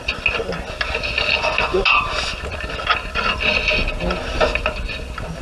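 Scattered sharp knocks and clicks from work on a metal launch tower, the loudest a little past one and a half seconds in, over faint distant voices and a low wind rumble on the microphone.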